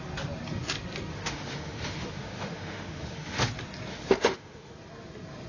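EF-878MA+ computerized toe lasting machine at work as a shoe on its last is fed into the pincer head: a run of sharp mechanical clicks and clacks over a steady hum, with three loud knocks a little past halfway.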